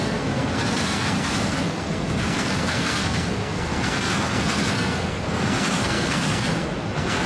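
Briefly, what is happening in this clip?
Freight train of autorack cars rolling past close by.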